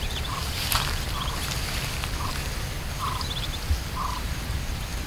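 Muscovy ducklings and their mother calling softly: short peeps and quick high chirps about every second, over steady low background noise, with a small sharp click about a second in.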